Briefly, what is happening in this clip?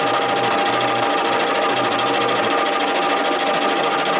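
Metal lathe running under load, a carbide-insert tool taking an interrupted cut along a connecting-rod blank and breaking the chips. A steady whine with a constant high tone over the noise of the cut.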